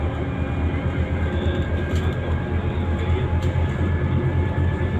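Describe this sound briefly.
Scania Citywide CNG city bus heard from inside the passenger cabin while driving: a steady low engine drone with whining tones that slowly rise and fall in pitch as it gathers and loses speed.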